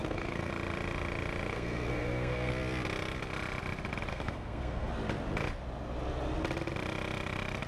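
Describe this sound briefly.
Yamaha RX-King's two-stroke single-cylinder engine revving up and shifting through the gears several times over, with a rush of wind underneath.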